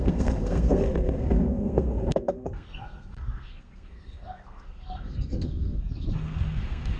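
Low rumble of wind and tyres while riding a bicycle with a handlebar-mounted camera, cutting off about two seconds in. Birds calling in a quieter stretch, then a steady rumble of wind noise returns near the end.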